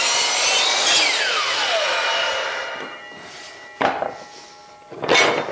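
DeWalt compound miter saw starting up and cutting through crown molding for about a second, then its blade spinning down with a falling whine after the trigger is released. Two short knocks follow later.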